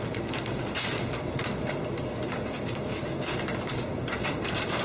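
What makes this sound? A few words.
footsteps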